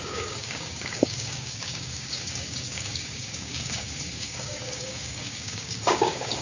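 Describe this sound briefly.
Eggs with mushrooms and tomato frying and sizzling in a metal wok over a gas burner as they are stirred with chopsticks.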